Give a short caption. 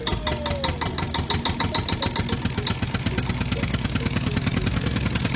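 Miniature crank-started pump engine starting and putting.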